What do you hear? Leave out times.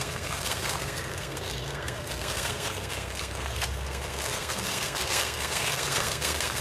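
Handling noise as a small cardboard box is opened.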